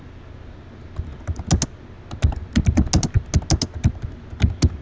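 Typing on a computer keyboard: a quick, uneven run of key clicks starting about a second in, with the loudest stroke near the end.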